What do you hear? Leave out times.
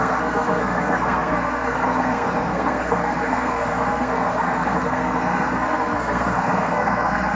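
World Star WS7.0 Plus combine harvester's diesel engine running steadily at a constant speed.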